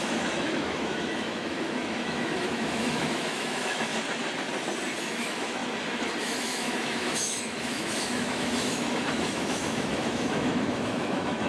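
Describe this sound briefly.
Freight train cars rolling past at close range: a loud, steady rumble and rattle of steel wheels on the rails.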